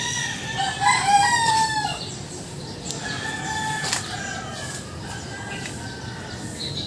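A rooster crowing: one long crow of about two seconds that drops in pitch at the end, then a fainter second crow a second later, over steady low background noise.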